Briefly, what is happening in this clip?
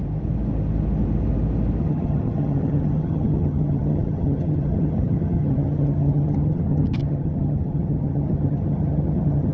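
Truck engine running steadily with road noise, heard inside the cab while cruising along the highway. A few brief knocks come through.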